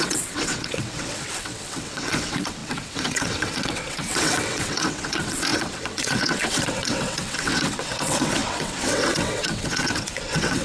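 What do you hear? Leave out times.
Chuck key turning the jaw screws of a 125 mm four-jaw independent lathe chuck as its jaws are put back in, giving a run of irregular metal clicks and ratcheting rattles.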